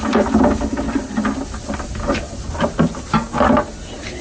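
Live land crabs scrabbling in a plastic bucket, their legs and claws making irregular clicks and scrapes against the sides as one is grabbed by hand.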